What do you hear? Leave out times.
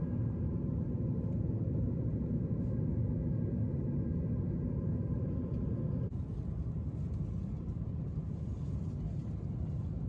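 Steady cabin noise of a Boeing 777 airliner in cruise.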